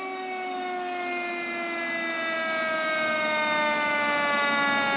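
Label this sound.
fire truck siren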